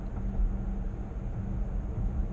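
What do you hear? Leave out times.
Steady low engine and road rumble inside the cabin of a 2015 Dodge Charger AWD cruising at speed.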